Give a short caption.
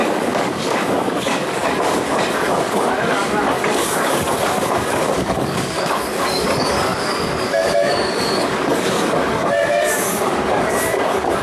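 Train wheels running on the rails and clattering over rail joints, heard through the open doorway of a moving suburban train with a coach-hauled train on the parallel track.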